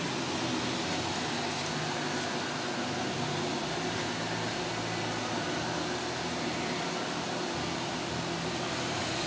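Doosan DNM-400 CNC vertical machining center powered up and idling: a steady mechanical hum of its motors, fans and pumps, with a few low steady tones.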